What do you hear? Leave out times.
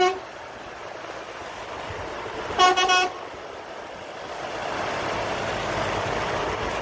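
Truck horn tooting.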